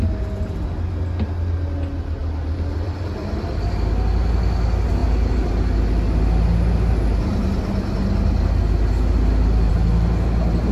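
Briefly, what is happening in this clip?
Onboard a Scania K320UB city bus, its rear-mounted engine and driveline running under way as heard from the passenger cabin: a deep, steady drone with a whine that rises and falls several times as the bus speeds up and eases off.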